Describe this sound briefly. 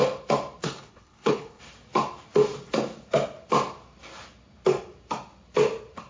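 Cupped-hand 'water drop' claps: each clap is a sharp pop with a short hollow tone, like a drop falling into water.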